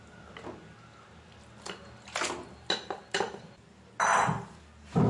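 A ceramic bowl and a slotted spatula knocking and scraping against a nonstick pot as marinated chicken pieces are tipped into the masala and stirred. It is quiet at first; from about one and a half seconds in come sharp knocks about every half second, then a louder, longer clatter and another hit near the end.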